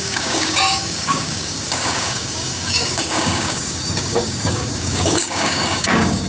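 Scattered metal clinks, taps and scrapes of hand tools at work, about seven knocks in all over a steady hiss, the loudest near the end.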